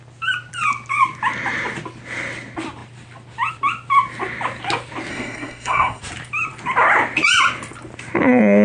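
Three-week-old Chihuahua-mix puppies squeaking and whimpering in many short, high cries that slide in pitch. Near the end there is a louder, longer and lower drawn-out cry.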